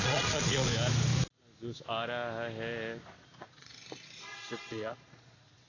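Loud, busy street noise with voices for the first second and a half, then, after a sudden cut, vehicle horns in traffic: one held honk of about a second about two seconds in, and a shorter honk near the end.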